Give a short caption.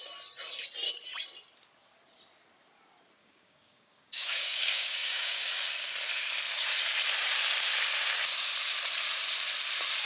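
Fish steaks and hot oil sizzling and crackling in a kadai, with spatula scrapes.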